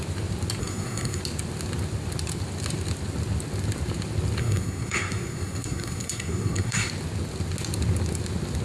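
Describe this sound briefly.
Wood logs burning in a fireplace: a steady low rumble of flame with scattered sharp crackles and pops.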